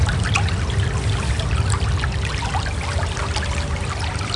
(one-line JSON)
{"title": "Soldiner Kiez, Wedding, Berlin, Deutschland - At the small river Panke, Berlin - Water sounds and aircraft passing by", "date": "2012-11-10 12:40:00", "description": "Plätschernde Panke, überlagert vom Geräusch eines Flugzeugs.", "latitude": "52.56", "longitude": "13.38", "altitude": "46", "timezone": "Europe/Berlin"}